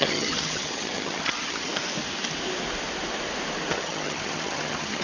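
Heavy rain falling steadily in the rainforest: a constant hiss with scattered sharp taps close by.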